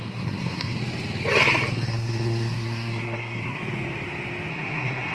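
A motorcycle engine running steadily at low revs, with a short noisy burst about one and a half seconds in and a hiss that grows louder near the end.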